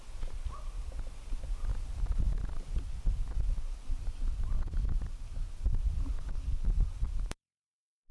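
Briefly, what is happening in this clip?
Wind buffeting the camera microphone: a loud, uneven low rumble that rises and falls throughout.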